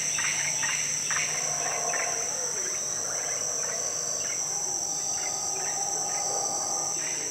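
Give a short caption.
Tropical rainforest chorus of insects and frogs.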